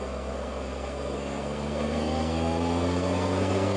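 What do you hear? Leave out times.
Motorcycle engine idling.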